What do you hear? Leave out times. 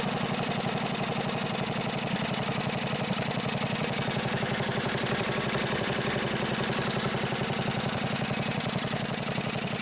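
Briggs & Stratton 11 hp single-cylinder four-stroke snowblower engine, warm, running steadily and smoothly through a makeshift muffler.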